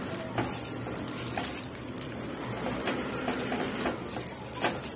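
Light rustling and small irregular taps of plastic-gloved hands placing sausage slices and beef pieces on a mini pizza, with a sharper click a little before the end.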